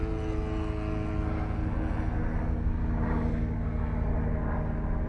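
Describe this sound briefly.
Two-stroke 47cc converted chainsaw engine of a giant-scale RC Piper Cub running in flight.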